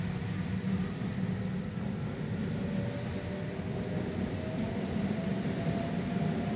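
Naples Metro Line 1 train running, heard from on board: steady wheel-on-rail rumble with a thin motor whine that rises slowly in pitch as the train picks up speed.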